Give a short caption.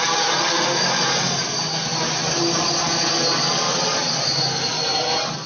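A quadcopter's four brushless motors (HobbyKing 2210N 1000KV) with APC 9x4.7 props spinning up and flying: a loud buzzing whir with a high whine that rises and falls with throttle.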